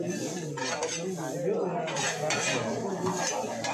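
Hoes and shovels scraping and scooping through a heap of soil and plant debris being mixed into compost, metal blades grating on the hard ground in irregular strokes several times a second, with one sharper clack about two seconds in.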